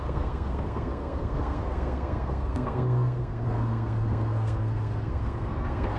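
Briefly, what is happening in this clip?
Wind rush on the action-camera microphone and road traffic while cycling along a city avenue.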